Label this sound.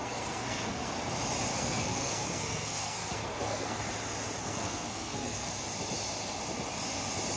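bus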